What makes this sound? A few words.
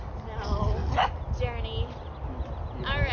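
dog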